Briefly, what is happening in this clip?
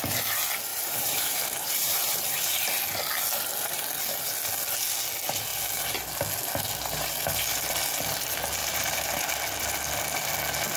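Beef sizzling as it fries in butter and chili sauce in a pot, stirred with wooden chopsticks, with a few light clicks of the utensils against the pot.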